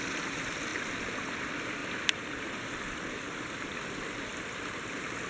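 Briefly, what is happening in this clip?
Shallow stream running steadily over stones. A few brief clicks sound over it.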